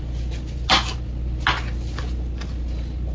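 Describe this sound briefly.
Chef's knife chopping through a pineapple onto a plastic cutting board.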